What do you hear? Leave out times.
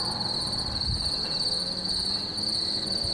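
Crickets trilling steadily in a continuous high chorus.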